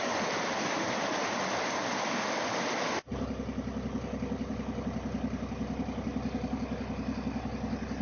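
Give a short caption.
A creek's water runs softly.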